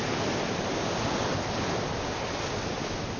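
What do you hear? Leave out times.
Ocean surf breaking and washing up the sand around rocks: a loud, steady rush of water.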